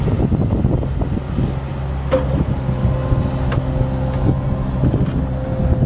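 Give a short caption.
2000 Kubota KX61-2 mini excavator at work, its diesel engine running steadily with a steady whine over it, and occasional knocks as the machine tracks and moves its arm and bucket.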